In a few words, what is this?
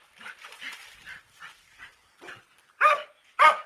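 dog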